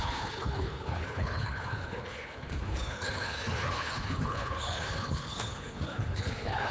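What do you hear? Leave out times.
Basketball game in a large gym hall: the ball bouncing on the hardwood court amid players' and spectators' indistinct shouts.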